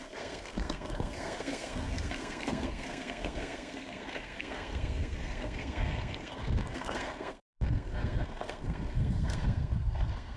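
Mountain bike ridden over rough ground: tyres rolling and brushing through long grass and the bike rattling over bumps, with wind noise on the microphone. The sound drops out for a moment about two-thirds of the way through.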